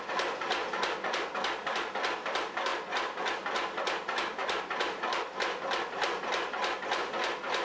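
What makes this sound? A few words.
power hammer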